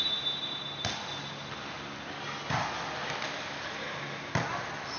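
Three sharp hits of a volleyball by players' hands, spaced about 1.7 seconds apart. At the start, a referee's whistle blast is just dying away.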